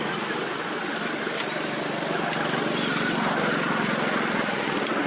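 Steady background noise with a low motor hum that swells about two and a half seconds in, and a few short sharp clicks.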